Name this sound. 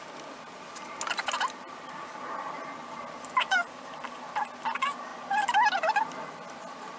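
animal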